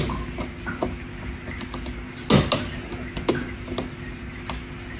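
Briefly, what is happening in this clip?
A lock pick and tension wrench working the pins of a cylinder lock: scattered small metal clicks and faint scraping ticks, with about seven sharper clicks spread through.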